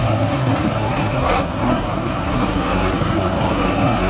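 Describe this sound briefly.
International Harvester 3588 tractor's turbocharged six-cylinder diesel engine running steadily, with a thin high tone over the engine note.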